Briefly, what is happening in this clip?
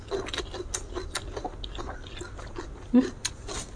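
Close-up chewing of crisp raw vegetables.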